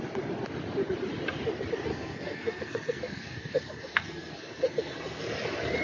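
Beach ambience: a steady rush of wind on the microphone and surf, with faint voices of people in the distance and a few light clicks.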